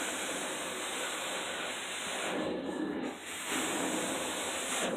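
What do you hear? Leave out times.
Carpet cleaner's suction running through a hose and hand tool drawn over stair carpet: a steady rushing hiss that dips and swells with each stroke of the tool.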